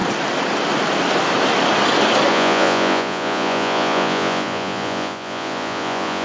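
Steady city street traffic noise: a continuous wash of passing cars and vans.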